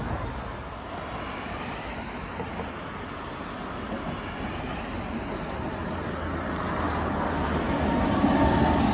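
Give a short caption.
Tram running on street track.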